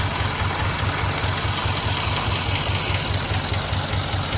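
Farm tractor's diesel engine idling, an even low throb.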